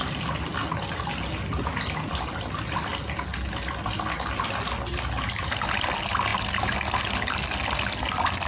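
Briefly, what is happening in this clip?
Homemade plastic-bottle fountain running: thin streams of water from straw spouts splashing and trickling steadily into a water-filled plastic basin, with many small drop splashes.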